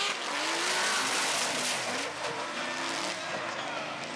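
Two drift cars sliding in tandem: their engines revving up and down over loud, continuous tyre squeal.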